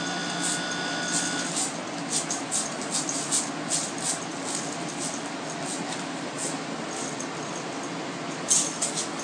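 A crocheted jellyfish rattle toy clicking and rattling in short, scattered bursts as a ferret bats, bites and tugs it, with soft rustling over a low steady hum. The clicks come thickest in the first few seconds and again near the end. A faint steady whine cuts off about two seconds in.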